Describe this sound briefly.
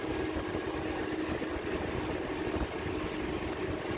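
Swaraj 855 tractor's three-cylinder diesel engine running steadily under way, a constant loud drone with a held engine tone.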